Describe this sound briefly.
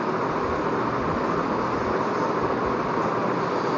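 Steady rushing background noise, even and unbroken, with no speech.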